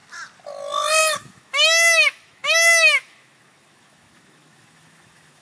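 Indian peafowl calling: three loud, arched calls in quick succession starting about half a second in, each about half a second long, after a few fainter short notes.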